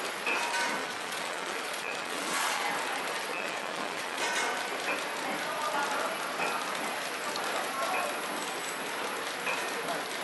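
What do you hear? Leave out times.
Horizontal flow-wrap packing machines running.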